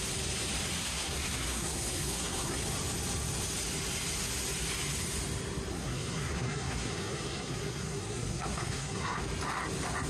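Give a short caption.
Steady background rumble and hiss.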